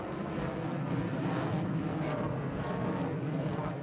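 Jet noise from a Sukhoi Su-30MKM fighter's twin thrust-vectoring turbofan engines as it manoeuvres overhead: a loud, steady rushing roar.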